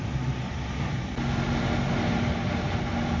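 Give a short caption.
Truck engine running under way, heard from inside the cab as a steady drone.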